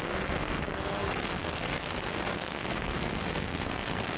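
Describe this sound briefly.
Steady rush of wind on the microphone of a camera carried on a flying drone, mixed with the buzz of its propellers.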